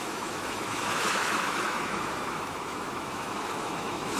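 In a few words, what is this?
ocean waves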